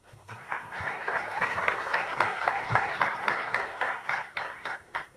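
Audience applause, dense hand-clapping that swells up about half a second in, holds steady, then dies away near the end.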